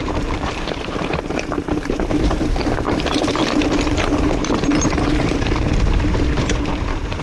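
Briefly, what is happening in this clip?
Mountain bike riding down a rough, stony singletrack: tyres rolling and crunching over loose rocks and gravel, with frequent clicks and rattles from the bike and a low rumble.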